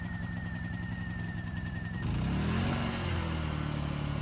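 Honda inverter generator engine running steadily. A little over two seconds in it speeds up, rising in pitch and loudness, then settles at a higher steady speed as the eco-throttle is switched off to run it on high.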